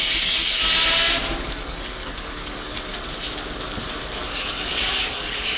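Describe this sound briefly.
Antique sawmill running.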